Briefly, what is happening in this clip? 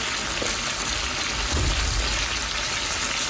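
Meat and potatoes frying in hot oil in a pan: a steady crackling sizzle, with a couple of sharper pops.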